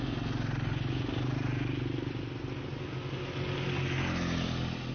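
Small motorbike engines passing along the road, their hum rising and falling as they go by; loudest in the first two seconds, with another pass around four seconds in.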